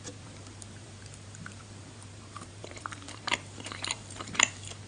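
Biting into and chewing a chocolate-coated marzipan stick: soft, scattered clicks and mouth sounds that pick up from about three seconds in, over a faint steady low hum.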